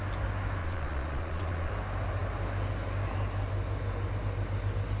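Steady low hum under even outdoor background noise, with no distinct events.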